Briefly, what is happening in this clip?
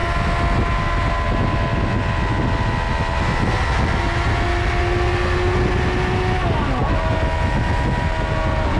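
Suzuki GSX-R600 SRAD's inline-four engine running at a steady pitch under way, with heavy wind noise on the microphone.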